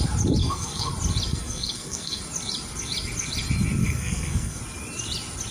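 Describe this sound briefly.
Small birds chirping in rapid, evenly repeated high notes.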